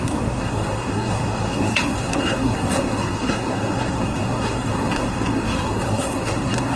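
A person chewing a mouthful of papdi chaat, with small crunches and clicks and one sharp click about two seconds in, over a steady low hum.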